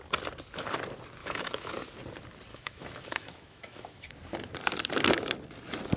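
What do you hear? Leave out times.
Work sounds of fastening greenhouse plastic to a wooden batten: plastic sheeting crinkling and rustling, scrapes and knocks, and short bursts from a cordless drill driving screws into the wood.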